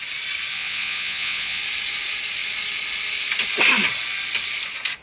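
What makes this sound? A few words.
electric screwdriver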